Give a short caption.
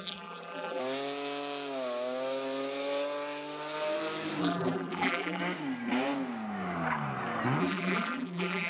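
BMW E30 and E36 race car engines revving hard, pitch climbing and dropping sharply again and again with gear changes and lifts off the throttle.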